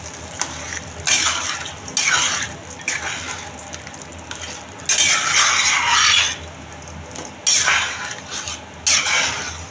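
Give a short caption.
Spoon stirring chickpea curry (chana masala) in a pan.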